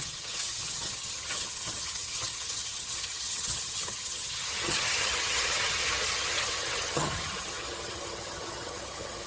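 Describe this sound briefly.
Ground beef and Rice-A-Roni frying and being stirred in a hot pot.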